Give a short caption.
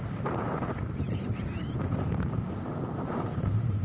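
Motorcycle under way on the road.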